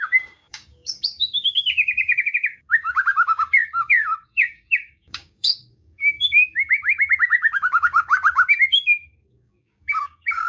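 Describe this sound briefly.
White-rumped shama singing. It starts with a few scattered soft high notes.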